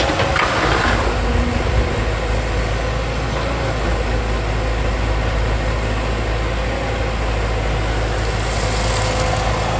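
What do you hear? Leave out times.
Hyundai R150L Smart Plus crawler excavator working: its diesel engine runs steadily under load with a held whine.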